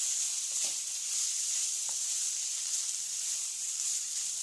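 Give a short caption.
Chicken, capsicum and onion sizzling in hot oil and sauce in a pan while being stir-fried, with the spatula scraping and clicking against the pan.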